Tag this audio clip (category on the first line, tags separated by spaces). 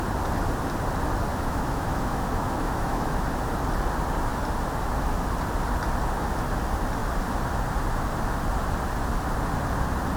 Soundscapes > Nature
raspberry-pi nature sound-installation phenological-recording weather-data modified-soundscape artistic-intervention natural-soundscape Dendrophone soundscape data-to-sound alice-holt-forest field-recording